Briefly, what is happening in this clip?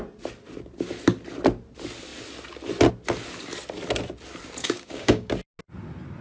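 Thick slime being squeezed and kneaded by hand in a metal tray.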